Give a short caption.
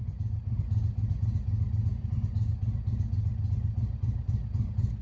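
Indian Roadmaster's V-twin engine running on a freshly flashed DynoJet tune, warming from cold: idling near 1,000 rpm with a brief rev to about 3,500 rpm.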